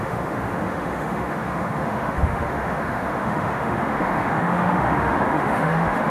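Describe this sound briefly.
Distant city traffic.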